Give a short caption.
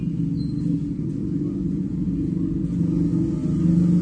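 A steady, loud, low mechanical drone like an engine running, with a few faint clicks.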